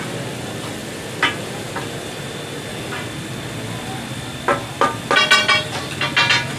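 Chicken frying in oil on a large flat metal tawa, a steady sizzle. About four and a half seconds in comes a quick run of sharp, ringing metallic clanks lasting about two seconds, after a single click earlier on.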